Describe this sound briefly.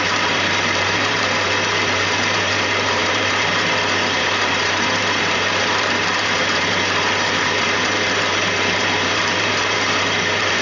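Milling machine running steadily with its cutter working into a metal soft-jaw blank: a dense machine whine with several steady tones over the cutting noise.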